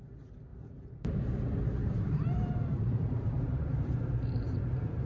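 Road and engine noise inside a moving car's cabin, a steady low rumble that jumps abruptly louder about half a second in. A brief high-pitched whine-like sound rises and falls near the middle.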